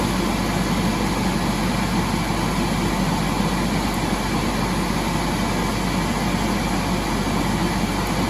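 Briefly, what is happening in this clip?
A fan running steadily, giving a constant even whir with a faint low hum.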